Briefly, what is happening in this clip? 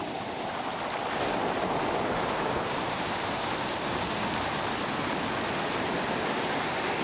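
Ocean surf and foamy water washing up over the sand at the shoreline.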